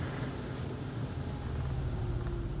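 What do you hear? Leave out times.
Supercharged straight-six of a Lexus IS200 TTE Kompressor pulling under throttle, heard from inside the cabin.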